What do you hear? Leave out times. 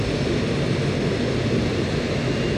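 Lockheed L-1011 TriStar's three Rolls-Royce RB211 turbofans running at taxi power as the airliner rolls past: a steady rumble with a faint high turbine whine.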